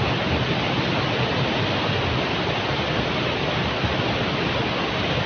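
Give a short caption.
Ocean surf breaking and washing up the beach: a steady, even rush of water.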